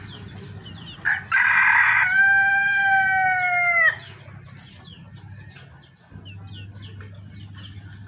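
Red junglefowl rooster crowing once, about one and a half seconds in: a short rough opening, then a long held note that bends down and breaks off abruptly. Faint high chirps continue underneath.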